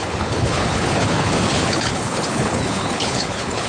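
Sea surf breaking on a beach with wind, a wave swelling and falling away about a second in. A few light clicks sound over it near the middle and again later.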